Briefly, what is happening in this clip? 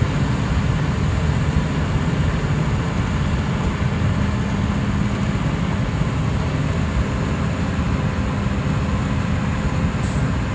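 Rotary snowplow running hard, its engine and blower casting snow through the chute into a dump truck.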